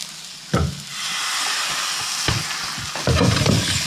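Pancake batter sizzling on a hot round griddle pan as a steady hiss, with a sharp knock about half a second in and a few light clicks near the end.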